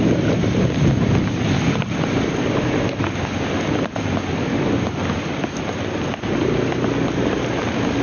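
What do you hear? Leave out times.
Heavy rain pouring onto a flooded street, with wind buffeting the microphone.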